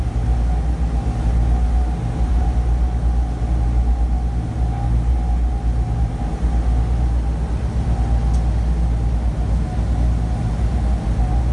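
Four Wright R-3350 radial engines of a B-29 Superfortress droning steadily in flight, heard from inside the glazed nose, with a steady higher hum over the deep drone.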